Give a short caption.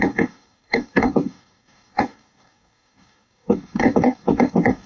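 Computer mouse button clicked rapidly in short bursts of three to five clicks.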